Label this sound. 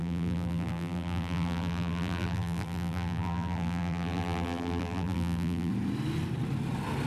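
truck engine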